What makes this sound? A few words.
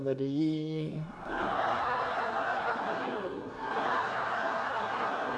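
congregation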